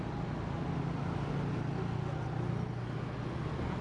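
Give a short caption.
Road traffic: cars and diesel trucks passing.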